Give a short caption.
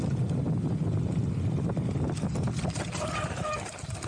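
Pivot Phoenix carbon downhill mountain bike rolling fast down a gravel track. Wind buffets the action-camera microphone as a heavy rumble, with tyres crunching on gravel and the bike rattling and knocking over bumps.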